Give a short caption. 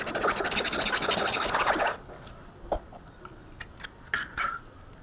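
Hacksaw cutting through a bamboo tube.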